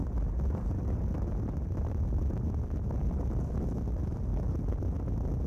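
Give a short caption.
Wind buffeting the microphone over the steady rumble of a vehicle moving along a road.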